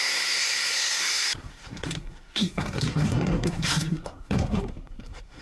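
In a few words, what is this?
power tool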